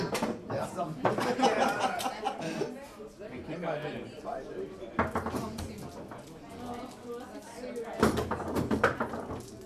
Schwäbisch Gmünd, Germany - Gmuend Tech Student Lounge